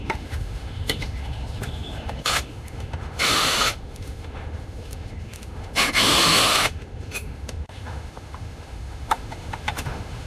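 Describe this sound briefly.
Hand tools working on the bolts of an old cast-iron mortising machine: scattered light metallic clicks and taps of a spanner and Allen key, with birds chirping in the background.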